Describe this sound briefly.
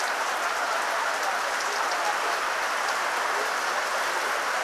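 Steady rain falling, an even hiss with scattered ticks of single drops.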